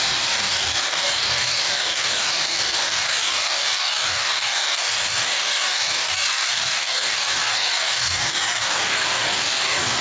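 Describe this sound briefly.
Rivarossi H0 model of the DB class 10 streamlined steam locomotive and its coaches running on the layout's track: a steady rushing hiss of the train rolling along the rails.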